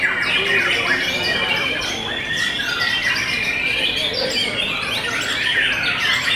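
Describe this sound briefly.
Caged white-rumped shamas (murai batu) singing at once in a dense, unbroken chorus of overlapping short phrases and glides.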